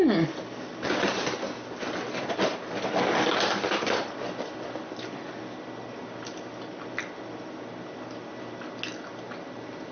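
Close-up chewing of a bean, cheese and guacamole taco with the mouth closed, opening with a short hummed "mm". The chewing is loudest in the first four seconds, then drops to quiet mouth sounds with a few small clicks.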